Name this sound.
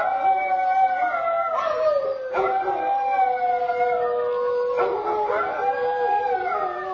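dog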